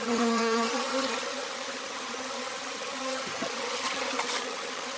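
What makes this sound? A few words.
honeybees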